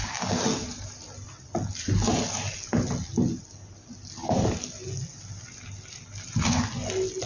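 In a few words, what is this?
stirring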